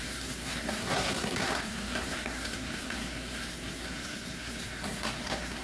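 Cast iron skillet of loaded baked potatoes sizzling steadily on the stove as shredded cheese is sprinkled on, with a few louder crackles about half a second in.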